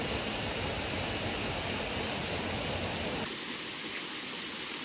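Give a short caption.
Steady rushing noise of a waterfall and stream.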